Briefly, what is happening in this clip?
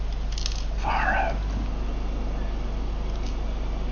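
A handful of short, sharp plastic clicks and light taps as the gimbal assembly and small tools are handled and fitted into a DJI Mavic Pro's opened plastic body.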